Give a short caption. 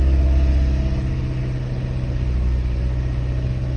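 2011 Toyota Corolla's four-cylinder engine running steadily at about 2000 rpm, heard from inside the cabin, its throttle held open by a bottle jack against the gas pedal while an oil-system carbon cleaner circulates. A low rumble under the engine note rises and falls in strength.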